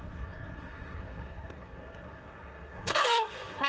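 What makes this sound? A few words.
air cannon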